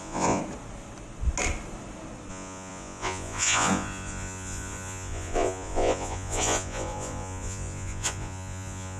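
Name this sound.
plug and socket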